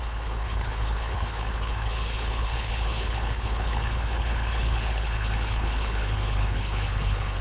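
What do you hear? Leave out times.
Perkins diesel engine of a Massey Ferguson MF50E backhoe running steadily, its speed shifting a few times.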